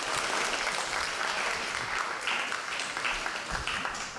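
An audience of children and adults applauding: steady clapping that begins to die down near the end.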